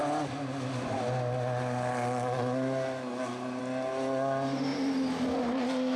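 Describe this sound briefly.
Racing car engines.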